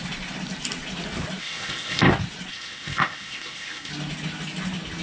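Red fox handling raw chicken drumsticks in a plastic bowl on wooden decking: two sharp knocks about a second apart, the first much the louder, a little under halfway through, over a faint steady background.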